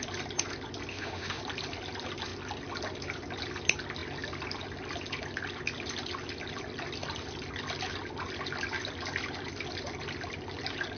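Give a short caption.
Steel nail nippers snipping thickened, impacted toenails: three short sharp clips spread out, over a steady low background noise.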